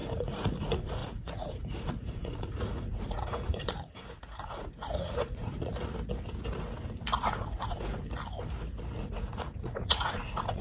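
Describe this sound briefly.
Soft, powdery ice being bitten and chewed, with an irregular run of crisp crunches and a couple of sharper clicks.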